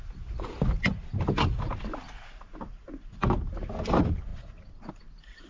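Irregular knocks, bumps and rustles of handling aboard a small fishing boat while a fish is played on rod and reel, growing quieter near the end.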